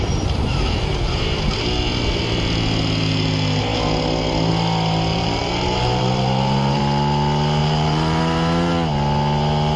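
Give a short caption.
Suzuki SV650's V-twin engine at racing speed, climbing in pitch under hard acceleration with sudden drops at each upshift.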